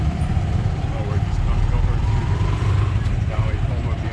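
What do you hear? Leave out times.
A Philippine tricycle's motorcycle engine running steadily, heard from inside the sidecar.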